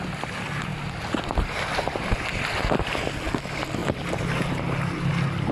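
Water rushing and splashing under a tube sliding down a water slide, with wind buffeting the microphone and a few short knocks.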